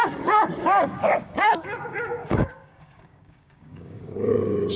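Anatolian shepherd dog barking in a quick series, about three barks a second, then a sharp knock about two and a half seconds in. Near the end a rough, drawn-out growl builds and runs into more barking.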